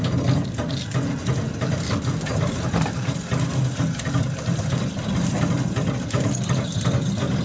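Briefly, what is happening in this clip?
Boat's Detroit Diesel Series 60 inline-six diesel engine running steadily as a low drone.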